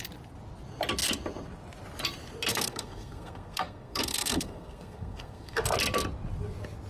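Socket wrench on a car's wheel bolts, giving short, sharp metallic clicking and rattling bursts, roughly one every half second to second, as the bolts are run down and snugged up with the car still on the jack.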